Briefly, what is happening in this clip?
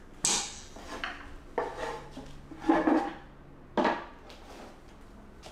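Folding wooden tray table being carried, opened and set down on the floor: a handful of separate knocks and clatters, with quieter handling noise between.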